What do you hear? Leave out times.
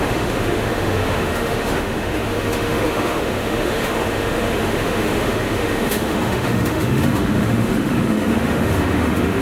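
Interior running noise of a 1998 Mitsubishi Fuso Aero Midi MK (KC-MK219JVF) route bus under way: a steady diesel engine drone with road noise and body rattle.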